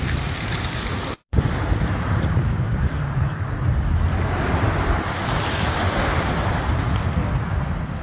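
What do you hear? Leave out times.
Small waves breaking and washing up a shingle beach in a steady, swelling surf, with wind rumbling on the microphone.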